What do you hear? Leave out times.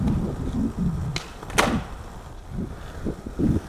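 Skateboard on Spitfire Formula Four 52 mm urethane wheels being pushed and rolling over smooth concrete, a continuous rumble that swells and eases.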